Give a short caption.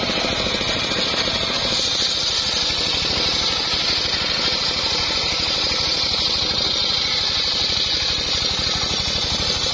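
Homemade motor-driven circular sawmill ripping a log lengthwise. The large blade cuts steadily through the wood over the continuous drone of the machine.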